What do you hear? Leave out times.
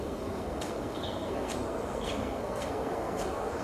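Small birds chirping in short high notes over a steady rushing background.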